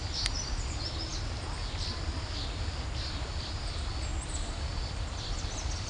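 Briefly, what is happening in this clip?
Outdoor ambience: birds chirping in short high calls on and off, over a steady low rumble of wind on the microphone.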